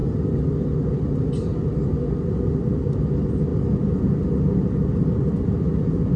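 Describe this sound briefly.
Steady low drone inside the cabin of an Airbus A319 on approach: engine and airflow noise heard from a window seat.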